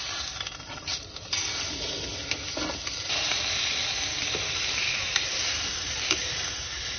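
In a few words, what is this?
frying meat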